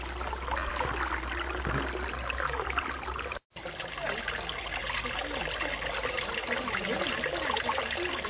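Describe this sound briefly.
Mountain stream water running steadily.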